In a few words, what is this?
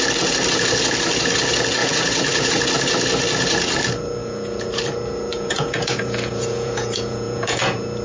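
sewing machine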